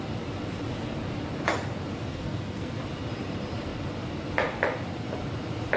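Commercial kitchen clatter: about five sharp clinks of dishes or metal utensils, two of them close together midway, over a steady low rumble of kitchen equipment.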